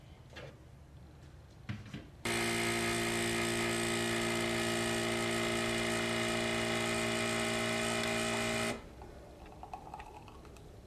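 Single-serve espresso machine's pump buzzing steadily for about six seconds as coffee pours into a mug, starting and stopping abruptly. A couple of faint clicks come before it.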